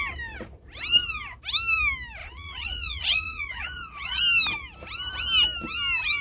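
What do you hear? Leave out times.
A litter of newborn kittens mewing without pause, many short high-pitched cries from several kittens at once, overlapping.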